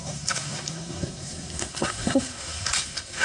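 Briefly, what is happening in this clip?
Near quiet, with a few faint scattered clicks and rustles of a person's footsteps and of her climbing over a low bamboo fence.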